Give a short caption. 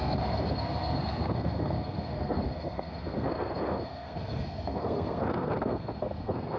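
A GBRf Class 66 diesel-electric freight locomotive passes at low speed.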